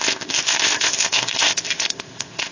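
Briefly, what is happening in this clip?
Crinkling and rustling of a foil trading-card pack being torn open and its cards handled by gloved hands, in quick irregular bursts. A faint steady low hum runs underneath.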